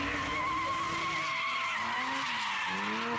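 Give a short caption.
BMW E36 3 Series drift cars sliding in tandem.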